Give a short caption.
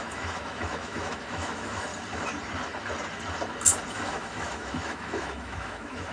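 Beko front-loading washing machine mid-wash: the drum turning and tumbling the load with water sloshing inside, over a low pulsing rumble.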